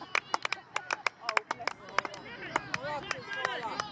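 Scattered hand claps from a few spectators, sharp and irregular, several a second, with faint distant shouting from the pitch.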